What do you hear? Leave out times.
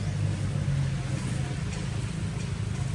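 Motor vehicle engine running with a steady low rumble.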